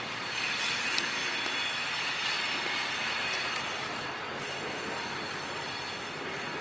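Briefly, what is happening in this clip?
Diesel switcher locomotive engine running steadily as the locomotive moves along the track, with a continuous drone that swells and eases a little but never stops.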